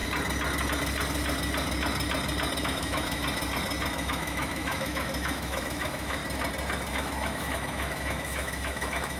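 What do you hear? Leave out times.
A small single-cylinder horizontal steam engine (2.75-inch bore, 4-inch stroke, with flyball governor) running at steady speed with a rapid, even mechanical beat, gradually getting fainter.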